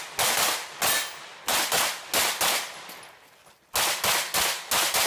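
Open-division 9mm major race pistol firing rapid strings of shots, mostly in quick pairs about a quarter to a third of a second apart. There are about fifteen shots in all, with a break of about a second before the last string.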